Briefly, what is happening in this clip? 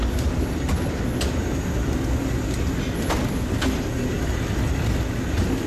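Narrow-gauge steam train on the move: a steady low rumble of wheels running on the rails, with scattered sharp clicks and clacks at irregular intervals.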